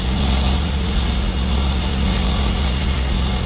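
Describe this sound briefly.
A steady low motor hum, even and unchanging, with a thin high whine over it.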